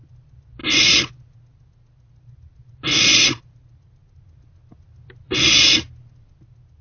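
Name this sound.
barn owlet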